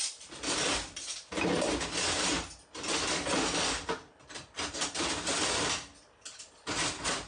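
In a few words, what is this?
cutlery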